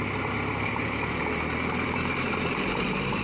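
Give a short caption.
Engines of a small crawler bulldozer and a dump truck running steadily, the engine note shifting up and down a few times.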